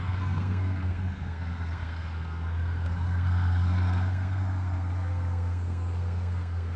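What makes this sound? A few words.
bus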